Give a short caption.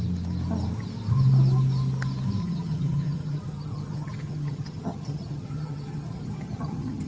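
Domestic chickens clucking faintly.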